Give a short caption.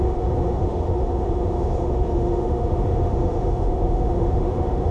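A steady mechanical hum of a few constant tones over a low rumble, like a machine or engine running.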